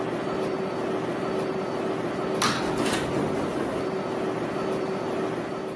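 New York City subway car's steady interior hum with a low tone; about two and a half seconds in, a sharp clunk and a brief rush of noise as the car's sliding doors open.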